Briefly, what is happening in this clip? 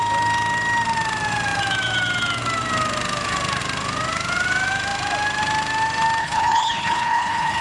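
Emergency vehicle siren wailing: it holds, falls, climbs back, holds again.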